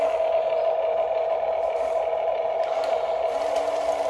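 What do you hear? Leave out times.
Small electric motors and plastic gearboxes of a Huina 1569 RC bulldozer: a steady high whine, with shorter, lower motor whines starting and stopping and light clicks and clatter as the tracks and blade work.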